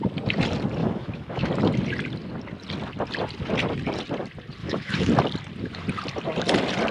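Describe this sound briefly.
Hooked northern pike thrashing and splashing at the surface beside a boat as it is brought to the landing net, with lake water slapping the hull and wind on the microphone.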